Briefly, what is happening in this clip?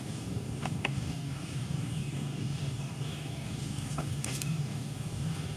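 Outdoor rural ambience: birds chirping faintly now and then over a steady low hum, with a few sharp clicks.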